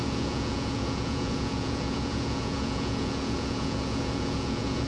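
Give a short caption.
Cummins ISL diesel engine of a New Flyer D40LF city bus idling at a standstill, heard from inside the passenger cabin as a steady drone with a constant low hum.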